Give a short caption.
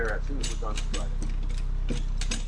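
Hi-Lift jack worked as a hand winch, its ratchet mechanism clicking over and over as the handle is pumped to drag the chain and the vehicle forward. A steady low hum runs underneath.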